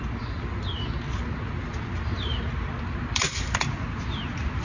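Hand staple gun fired once a little past halfway: a sharp snap with a lighter click just after. Short falling chirps of a bird repeat faintly in the background.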